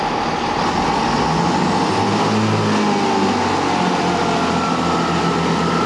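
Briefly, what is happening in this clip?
Chiltern Railways Class 165 diesel multiple unit at the platform, its underfloor diesel engines running steadily.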